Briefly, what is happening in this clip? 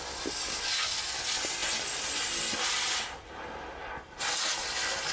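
Oxy-fuel cutting torch hissing as it cuts through rusty steel pipe.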